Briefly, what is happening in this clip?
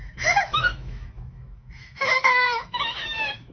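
A toddler's short, high-pitched squeals and a talking cactus toy echoing them back in a sped-up, squeaky voice, in three bursts.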